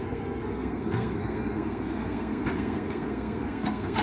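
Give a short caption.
Hitachi crawler excavator's diesel engine running steadily under load.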